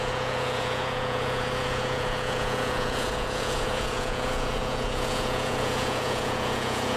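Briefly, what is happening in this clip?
Tractor engine running under load while pulling a heavy disc harrow, with a steady whine over the engine.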